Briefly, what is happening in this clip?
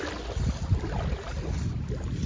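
Wind buffeting the microphone in uneven gusts, over small waves lapping in the shallows.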